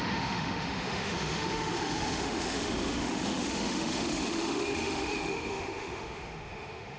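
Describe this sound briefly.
Boeing 747's four turbofan engines at approach power as the jet passes low overhead on its landing approach.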